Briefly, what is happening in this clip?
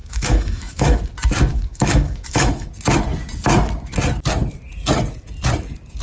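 Chef's knife chopping parsley and cilantro on a wooden cutting board.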